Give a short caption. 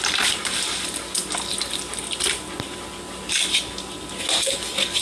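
Hands squishing and mixing a soft food mixture in a thin clear plastic container.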